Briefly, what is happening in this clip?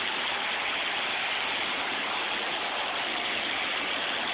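Several demolition-derby car engines running and revving together, their pitch wavering up and down. It is loud and distorted, overloading the phone's microphone.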